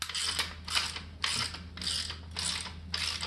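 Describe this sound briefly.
Ratchet wrench clicking as it turns the screw of an Eastwood MacPherson strut spring compressor, compressing the coil spring on a Subaru front strut.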